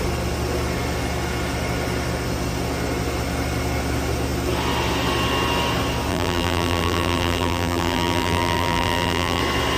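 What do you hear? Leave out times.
DMS CNC router running inside its enclosure: a steady machine hum.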